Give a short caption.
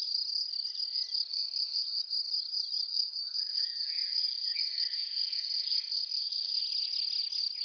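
A steady, high-pitched insect trill like a chorus of crickets.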